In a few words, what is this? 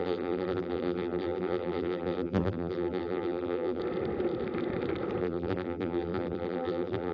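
bicycle ride noise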